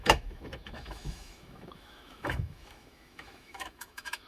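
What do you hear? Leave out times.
Irregular light clicks and taps of wiring plugs and cables being handled and pushed into the plastic dashboard's radio opening.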